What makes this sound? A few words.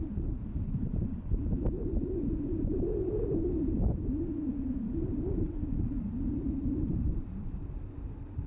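outdoor ambience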